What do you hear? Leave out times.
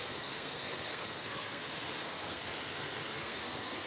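Handheld electric marble cutter with a diamond blade cutting through a granite slab: a loud, steady grinding run along a marked line.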